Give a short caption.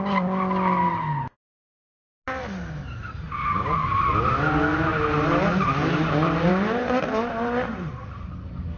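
A car engine revved hard and repeatedly.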